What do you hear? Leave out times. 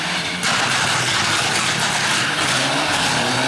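Volkswagen Polo rally cars racing past one after another, their engines revving hard and falling back with each gear change and lift.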